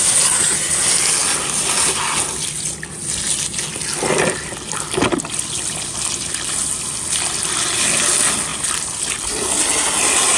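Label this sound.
water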